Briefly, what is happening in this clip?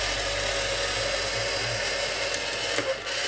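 Toy Ferris-wheel parking garage's small electric motor and plastic gears whirring steadily as the wheel turns.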